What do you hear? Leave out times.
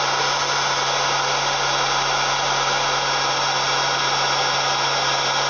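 Heat gun running steadily: an even fan hiss over a constant low hum.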